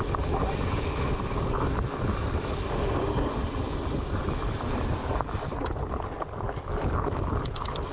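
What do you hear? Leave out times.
Wind rushing over the microphone with the rumble of a Trek Farley 9.8 fat bike's tyres over a dirt trail, continuous and loud, with scattered short knocks and rattles from the bike over bumps.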